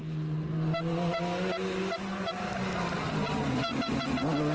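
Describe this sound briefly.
Fiat Punto Super 1600 rally car's 1.6-litre four-cylinder engine revving hard, its pitch climbing and dropping with each gear change as the car passes at speed.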